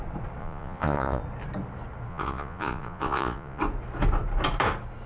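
A screwdriver prying at the case of a VHS player: a run of small clicks and scrapes, with a sharp knock about half a second in and a louder one near the end.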